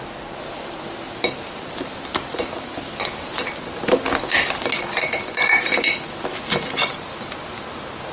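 Metal fork tapping and scraping against a ceramic plate as it cuts through a cream-filled choux pastry: a run of small clicks and clinks starting about a second in, thickest and loudest around four to six seconds in.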